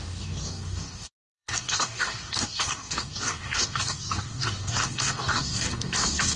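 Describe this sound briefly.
Dog lapping water from an aluminium pot.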